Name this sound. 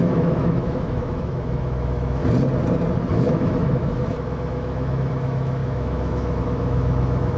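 car engine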